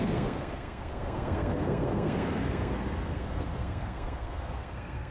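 Ocean surf breaking and washing up a pebble beach, in two surges, one at the start and another about one and a half to two and a half seconds in, then slowly fading.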